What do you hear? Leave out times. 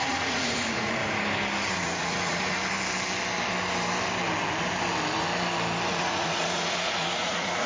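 Turbocharged diesel engine of a John Deere 6030 Pro Stock pulling tractor at full throttle, hauling the weight-transfer sled.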